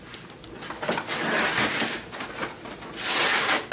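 Cardboard box and packaging being handled: sliding and scraping in two stretches, with a few light clicks and knocks between.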